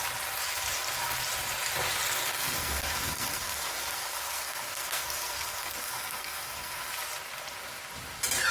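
Chopped onions sizzling in hot mustard oil in a kadhai, a steady hiss that slowly fades as the onions cool the oil. Near the end a spatula starts scraping and stirring them.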